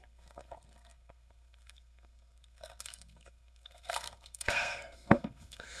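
A man drinking from a glass: faint sips and swallows at first, then louder wet mouth sounds about four seconds in and a single sharp click just after five seconds.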